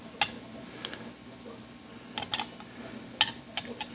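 Spoon stirring a drink in a glass, clinking faintly against the glass several times at irregular intervals.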